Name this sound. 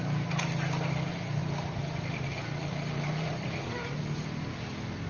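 hand tools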